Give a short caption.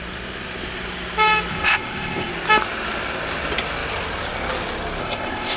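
Jeep Wrangler driving up a muddy track toward the microphone, its engine growing steadily louder as it approaches.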